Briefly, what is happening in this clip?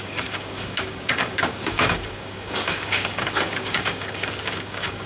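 Irregular clicks, taps and rattles of a laptop's plastic casing and small parts being handled with a screwdriver while the speakers are worked free from the base.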